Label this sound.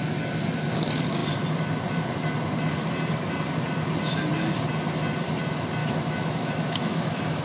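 freight train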